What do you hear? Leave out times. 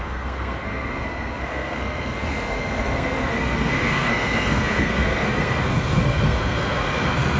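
Stadler FLIRT electric commuter train (HSL Sm5) coming into the station and passing close by, the rumble of its wheels on the rails growing louder as it comes.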